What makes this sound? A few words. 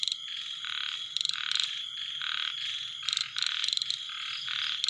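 frog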